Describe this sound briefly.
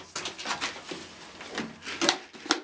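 Grey plastic drain-pipe fittings being handled and pushed together.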